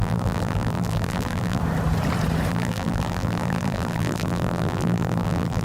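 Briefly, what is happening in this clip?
A faint, steady low engine hum holding one pitch, over a soft haze of water and wind noise.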